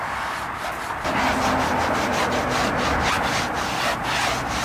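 Microfiber towel rubbing over a car door's lower trim to wipe off interior cleaner, in quick back-and-forth strokes, about three a second. The strokes get firmer about a second in.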